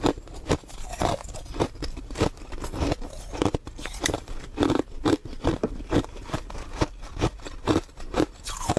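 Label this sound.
ice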